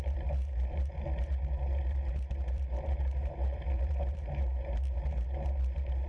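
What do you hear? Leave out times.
Steady, loud rumble of a fat bike riding over snow on frozen lake ice, heard through a bike-mounted camera: tyre and wind noise, with many small scattered clicks and rattles.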